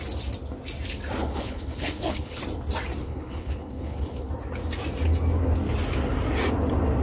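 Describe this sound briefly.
Water from a hose spraying onto a bicycle's rear cassette and wheel, rinsing off degreaser: a steady hiss of spray and splashing.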